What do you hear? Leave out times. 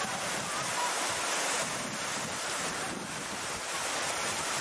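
Wave-pool waves washing in and breaking over shallow water, a steady rushing, with wind buffeting the microphone and faint distant children's shrieks.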